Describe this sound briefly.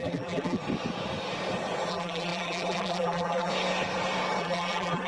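Cessna Citation CJ1 business jet's twin turbofan engines running as it taxis, a steady whining drone with a low hum.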